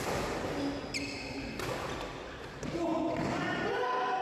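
Badminton rally: a sharp crack of a racket smashing the shuttlecock just after the start, then two more quick sharp hits over the next second and a half, echoing in a large hall. Players' voices call out over the last second and a half.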